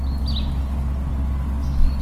Rue des Roises, Piney, France - Parc autour du collège des Roises
Espace vert entourant le collège des Roises avec un petit court d'eau
16 January 2022, ~11:00